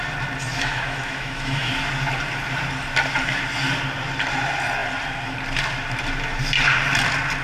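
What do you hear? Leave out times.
Ice hockey play: skates scraping and carving on the ice, with scattered sharp clacks of sticks and puck.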